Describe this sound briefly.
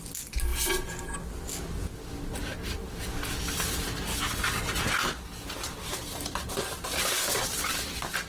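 Hands handling small accessories and cardboard packaging.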